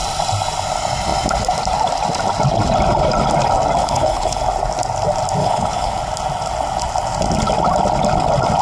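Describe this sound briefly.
Scuba diver's exhaled regulator bubbles heard underwater through an action camera's housing.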